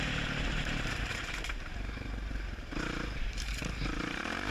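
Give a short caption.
Dirt bike engine being ridden hard, its pitch rising and falling again and again as the rider works the throttle and gears. A few sharp knocks and rattles come from the bike going over rough ground.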